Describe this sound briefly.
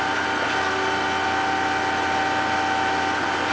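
Concrete pump truck's diesel engine running at a steady speed.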